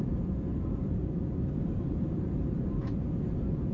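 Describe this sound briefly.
Airbus A320's IAE V2500 jet engines and airflow heard from inside the passenger cabin: a steady, loud low roar with a constant hum tone running through it.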